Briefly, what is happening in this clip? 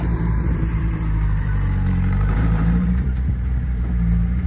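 Bulldozer's diesel engine running steadily.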